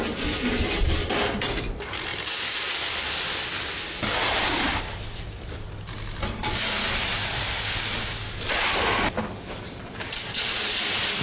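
Shovelfuls of sand tipped down a metal chute, rattling and hissing as they pour, three or four times, with the clink and scrape of the shovel on metal.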